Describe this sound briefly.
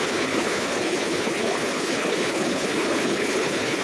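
Shallow river running over rocks: a steady rush of flowing water.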